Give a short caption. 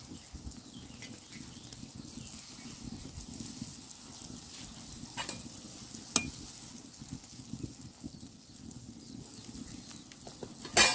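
Spicy masala broth boiling and sizzling in an iron kadai over a wood fire.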